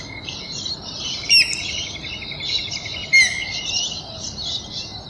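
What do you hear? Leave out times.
Steady low outdoor background noise.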